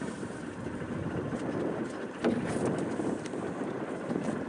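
Wind on the microphone and water lapping around a small open boat, with a sharp knock just before the middle as a long mussel-raking pole is worked over the side.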